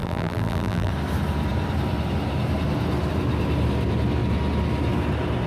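Steady low mechanical rumble with a faint steady hum above it, swelling slightly past the middle.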